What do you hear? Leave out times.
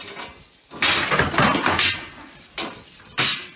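Loose metal bar grille of an old motorhome rattling and scraping in a run of loud clattering bursts as it is pulled up by hand.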